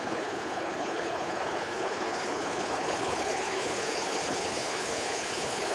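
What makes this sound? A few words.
bullet train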